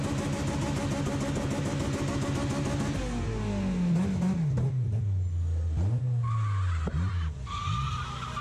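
Car engine held at high revs during a burnout, with tyre-spin noise, for about three seconds; then the revs drop and the engine is blipped up and down repeatedly. A high steady whistling tone comes in twice in the second half.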